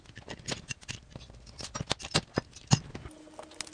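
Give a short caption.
Steel gear-puller legs, jaws and bolts clicking and clinking together as they are handled, the puller being reworked into a two-legged puller. Scattered light metal clicks.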